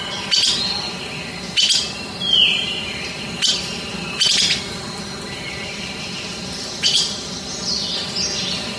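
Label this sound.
animal calls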